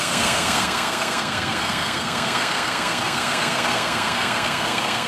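John Deere 5100M tractor's four-cylinder turbo diesel engine running steadily.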